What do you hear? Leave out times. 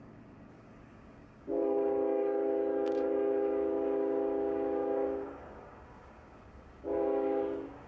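Locomotive air horn sounding a long blast of several tones at once.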